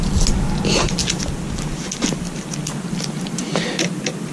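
Scattered small clicks and taps of hand tools and metal pump parts being handled, irregular and a second or so apart.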